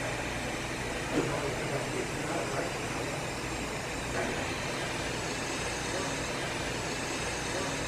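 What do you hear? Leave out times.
Steady, faint machinery hum with an even hiss from a perc dry-cleaning machine, with a few soft knocks as the leak detector is worked around the valve fittings.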